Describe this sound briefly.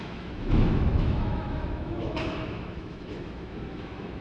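Indoor ice rink ambience.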